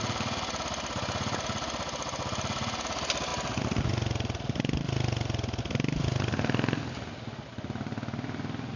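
Royal Enfield single-cylinder motorcycle engine running, revved up in several swells in the middle, then running more quietly near the end.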